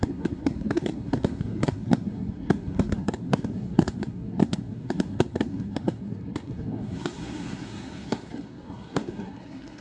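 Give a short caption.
Fireworks display: a rapid barrage of aerial shells bursting and cracking in quick succession.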